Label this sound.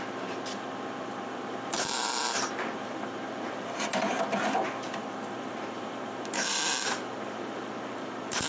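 welder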